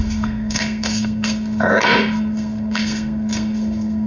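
Tarot cards being handled: scattered light clicks and taps of the cards, over a steady low hum.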